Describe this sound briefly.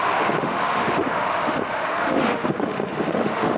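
Wind buffeting the microphone over the drone of a light single-engine propeller plane flying overhead.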